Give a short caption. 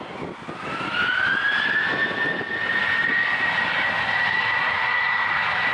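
Boeing 737-800's twin CFM56-7B turbofan engines spooling up to takeoff thrust.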